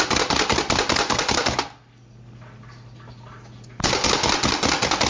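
Hand-pumped plunger food chopper mincing garlic cloves: a fast run of sharp plastic clacks, many a second, that stops for about two seconds midway and then starts again.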